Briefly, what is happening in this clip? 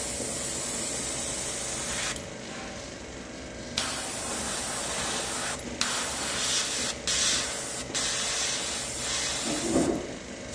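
Gravity-feed airbrush spraying grey surfacer.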